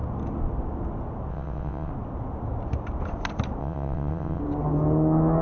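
Steady low background rumble with a few faint clicks, then a motor vehicle's engine hum that fades in from about four and a half seconds and grows louder near the end.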